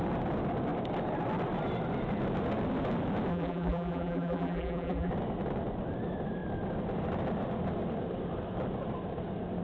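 Loud, steady rush of wind and running noise from a speeding B&M inverted roller coaster train, with wind buffeting the microphone in the front row.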